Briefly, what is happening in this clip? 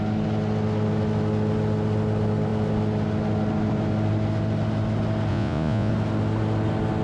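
Small tiller outboard motor running steadily at cruising speed.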